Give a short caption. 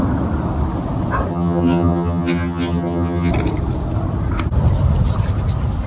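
Wind rumbling on the microphone, with light scattered crunches and clicks of dry leaves and twigs underfoot.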